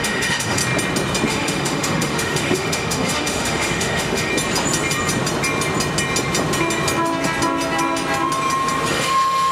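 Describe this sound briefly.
Passenger coaches of a steam-hauled train rolling past close by: a steady rumble of steel wheels on rail with some clickety-clack, and thin squealing tones held over it.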